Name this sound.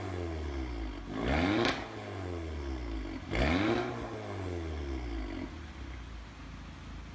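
car exhaust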